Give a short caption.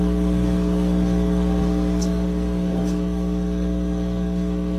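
Steady electrical mains hum with a buzz of evenly spaced overtones, from the church's sound system.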